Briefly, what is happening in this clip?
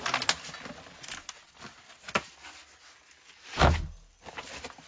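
Handling noises as a backpack is unpacked: scattered rustles and knocks, two sharp thuds of items set down on wooden boards, and a plastic bag crinkling in the later part.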